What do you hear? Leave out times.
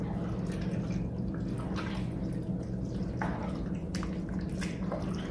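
A utensil stirring a thick, cheesy noodle-and-chicken mixture in an enamelled pot: faint, irregular wet squishes and soft scrapes over a steady low hum.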